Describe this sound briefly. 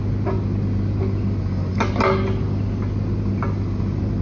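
Mini excavator's diesel engine running at a steady speed, with scattered sharp knocks from the machine at work.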